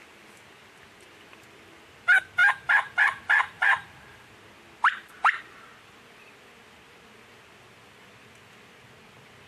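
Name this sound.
turkey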